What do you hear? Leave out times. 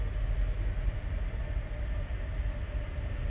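Steady low rumble of the Santorini Palace high-speed ferry's engines running under way, heard inside a passenger lounge.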